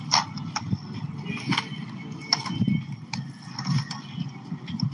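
Skate wheels rolling over pavement: a low, uneven rumble with scattered clicks and rattles.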